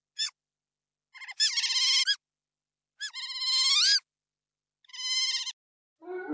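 Sea otter calling: one short high chirp, then three long, wavering high-pitched squeals about a second apart, each close to a second long and the last one shorter.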